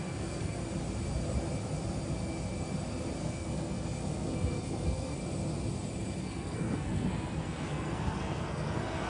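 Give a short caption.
Jet airliner noise.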